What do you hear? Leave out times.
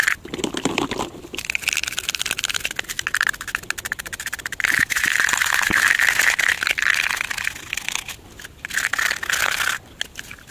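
Toothbrush bristles scrubbing wet plastic speaker parts: a scratchy rasp of quick back-and-forth strokes, with louder spells of harder scrubbing.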